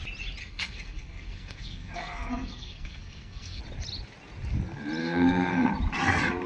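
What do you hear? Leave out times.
Zebu cows mooing.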